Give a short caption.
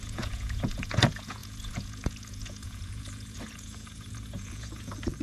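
Food frying in hot oil in a pan.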